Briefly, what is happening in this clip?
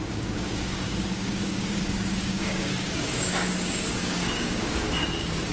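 Steady, loud background rumble and hiss with a faint low hum, without clear events.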